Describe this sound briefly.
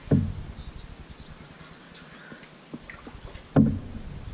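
Canoe paddling.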